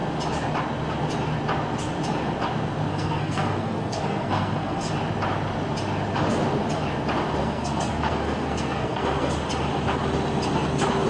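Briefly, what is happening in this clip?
Adco 15D105 horizontal cartoner running in production: a dense, steady mechanical clatter with many sharp clicks.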